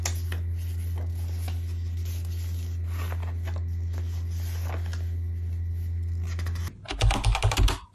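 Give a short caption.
Hands handling a cardboard headphone box and its paper leaflets: scattered soft rustles, clicks and scrapes over a steady low hum.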